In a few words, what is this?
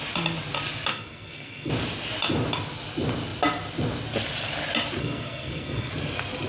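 spoon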